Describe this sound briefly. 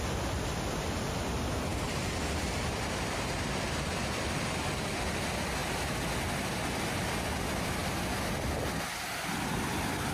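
Rushing mountain stream.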